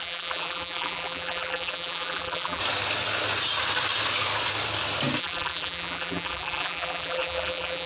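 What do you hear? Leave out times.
Parboiled raw mango pieces sizzling faintly in hot mustard oil in a wok as they are stirred with a silicone spatula.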